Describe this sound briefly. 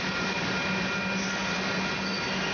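Covered hopper cars of a grain train rolling past: steel wheels on the rails make a steady rumble, with a thin, steady high squeal from the wheels.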